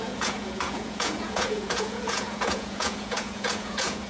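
A plastic meat chopper tapping against a frying pan as it breaks breakfast sausage into crumbles: quick, sharp clicks, about three a second.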